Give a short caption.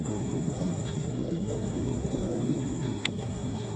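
A UPS Airbus A300-600 freighter's jet engines as it climbs out overhead after takeoff.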